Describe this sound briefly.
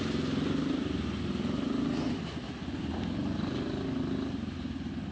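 Motorcycle and car engines running on a flooded street.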